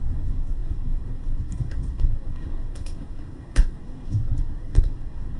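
Scattered keystrokes on a computer keyboard: a few isolated clicks with pauses between them, over a low steady hum.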